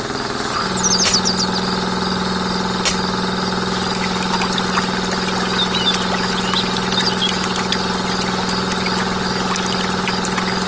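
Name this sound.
electric motor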